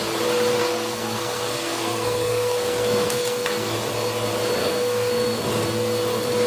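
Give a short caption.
Bissell CleanView upright vacuum cleaner running steadily as it is pushed back and forth over a dirty floor. Its motor holds a steady hum while crunchy debris crackles up through the nozzle.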